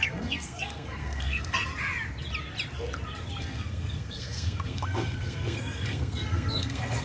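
Ducklings peeping in short, scattered high chirps, one call held a little longer about five seconds in, over a steady low hum.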